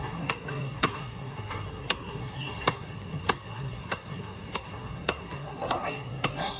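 Butcher's cleaver chopping chicken on a wooden chopping block: a run of about eleven sharp knocks, one every half second to second.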